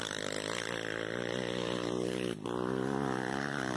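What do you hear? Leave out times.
Off-road race vehicle engines revving hard as they pass one after another on a dirt track, the pitch rising and falling with the throttle.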